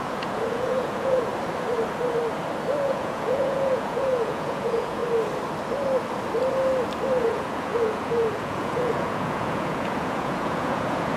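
A pigeon cooing: a run of soft, rounded hoots, mostly in pairs, repeated for about eight seconds over steady background noise, then stopping.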